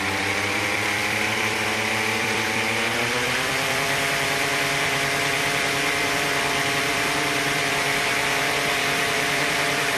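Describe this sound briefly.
Polini Thor 260 single-cylinder two-stroke paramotor engine turning its propeller on the ground.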